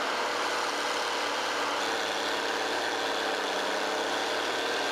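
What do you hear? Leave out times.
Crawler dozer's diesel engine running loud and steady.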